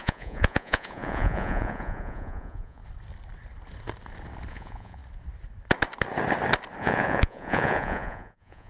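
Two bursts of sharp clicks and knocks, one near the start and one about five and a half seconds in, each followed by a couple of seconds of rustling: a hunter handling a shotgun and moving through dry field grass.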